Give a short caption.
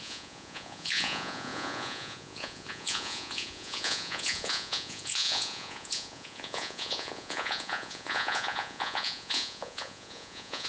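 A person chewing and smacking on food close to the microphone: wet mouth clicks and smacks at an uneven pace.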